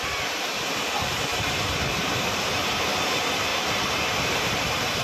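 Ground fountain firework (anar) spraying sparks with a loud, steady rushing hiss.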